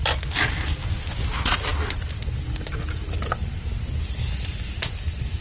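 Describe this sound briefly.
Steady sizzling and crackling at a cooking fire.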